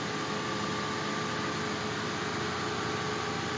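Motor cruiser's inboard engine running steadily with the boat under way, heard from inside the helm cabin as an even drone mixed with hull and water noise.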